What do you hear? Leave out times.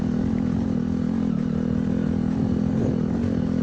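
Motorcycle engine running at a steady, moderate speed on a dirt track. Its pitch stays nearly even, with small wobbles as the throttle shifts.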